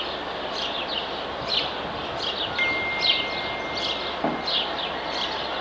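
Bird chirping: a run of short falling notes, about two a second, over a steady outdoor hiss.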